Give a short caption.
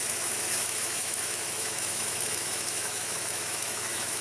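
Hot cast iron Dutch oven sizzling steadily as sliced potatoes, onions, celery and garlic are dropped in around a seared chicken.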